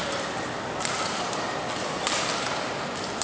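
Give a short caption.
Badminton rally.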